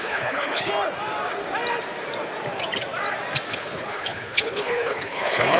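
A basketball bouncing on a hardwood court, with sneakers squeaking, over steady arena crowd noise that swells near the end.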